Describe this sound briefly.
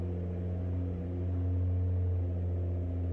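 Nissan GT-R R35's twin-turbo 3.8-litre V6 idling and being revved repeatedly, each throttle blip rising and falling in pitch.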